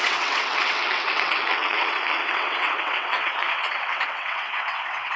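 A large audience of several hundred people applauding a speaker's introduction: dense, steady clapping that eases off slightly near the end.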